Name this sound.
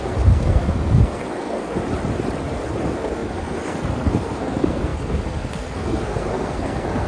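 river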